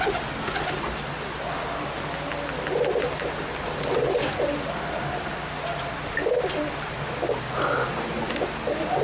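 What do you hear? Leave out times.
Domestic pigeons cooing, faint low coos repeating throughout, with a couple of sharp clicks late on.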